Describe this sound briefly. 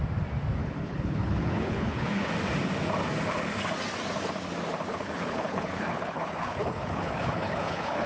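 CrossCountry Voyager diesel multiple unit running through at speed: the low drone of its underfloor diesel engines as it approaches.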